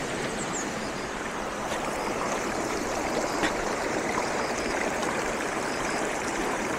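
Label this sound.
stream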